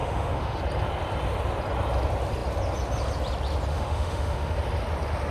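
Steady wind buffeting the microphone, a low rumbling rush, with a few faint, high bird chirps in the first half.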